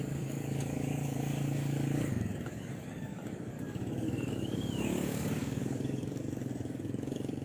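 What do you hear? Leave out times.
Small motorcycle engines running close by.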